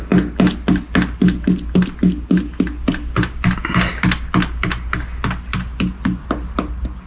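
Stiff dish-brush bristles jabbed repeatedly into soft J-Mac sculpting clay to stipple a rock texture: an even run of dull taps, about four a second, getting fainter toward the end.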